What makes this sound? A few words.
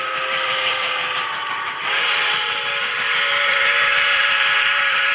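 steam whistle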